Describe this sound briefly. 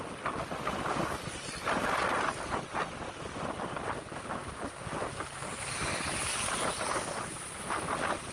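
Wind buffeting the microphone on a moving motorbike, rising and falling in gusts, with engine and road noise underneath.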